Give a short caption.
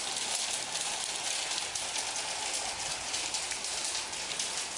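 Rain falling on the metal roof of an indoor riding arena, heard from inside as a steady, even hiss with no let-up.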